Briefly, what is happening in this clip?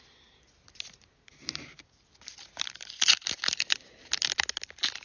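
Foil wrapper of an NBA Hoops Premium Stock trading-card pack crinkling and tearing as it is ripped open by hand.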